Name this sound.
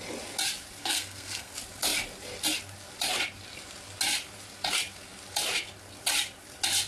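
wok stir-frying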